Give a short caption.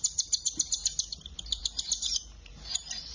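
Cockatiel chicks giving rapid, high-pitched begging calls while a parent feeds them beak to beak.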